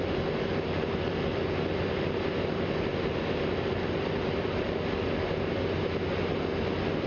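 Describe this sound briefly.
Ultralight trike's engine and pusher propeller running at a steady cruise in flight, a constant drone with wind rushing over the open cockpit.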